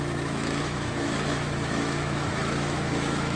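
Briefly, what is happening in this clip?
Lumag walk-behind stump grinder running steadily, its small petrol engine driving the cutting wheel as it grinds a tree stump into wood chips.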